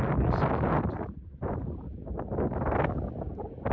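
Wind buffeting a phone's microphone in loud gusts, easing briefly about one and a half seconds in before gusting again.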